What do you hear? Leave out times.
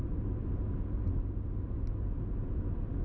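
A car driving at a steady speed: continuous low road and engine rumble.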